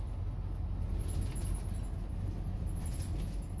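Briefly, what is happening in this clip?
Bus on the move: a steady low rumble from the engine and road, with brief rattles now and then.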